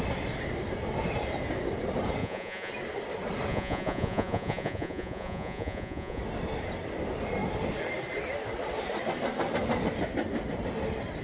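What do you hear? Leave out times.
A BNSF intermodal freight train's flatcars, loaded with semi-trailers, rolling past close by: a loud, steady rumble of steel wheels on rail with occasional knocks and a faint high squeal at times.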